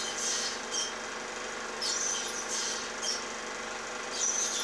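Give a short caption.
Osprey calling.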